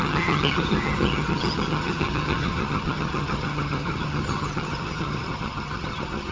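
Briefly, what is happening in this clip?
Deutsche Reichsbahn Pacific steam locomotive No. 01 0523 and its express train drawing away into the distance.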